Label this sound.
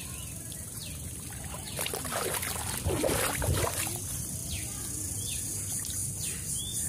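water splashing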